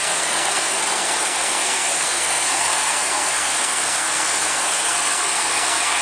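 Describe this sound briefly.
Heavy, steady rain falling, with a heavy truck's diesel engine working under load as it climbs past.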